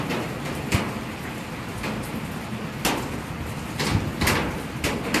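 Fire burning in a metal fire barrel, with sharp pops and crackles about once a second over a steady hiss of rain.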